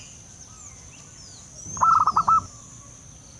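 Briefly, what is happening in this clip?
Zebra dove (perkutut) cooing.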